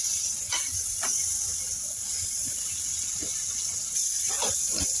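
Butter sizzling as it melts on a hot flat griddle (tawa): a steady high hiss, with a few light clicks.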